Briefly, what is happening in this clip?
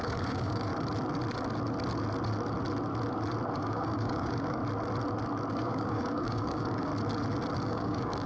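Steady rush of wind and tyre rumble on the microphone of an action camera mounted low on a road bike riding in the race pack.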